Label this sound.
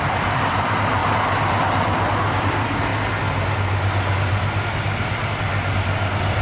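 jet engine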